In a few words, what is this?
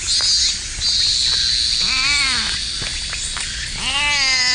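cat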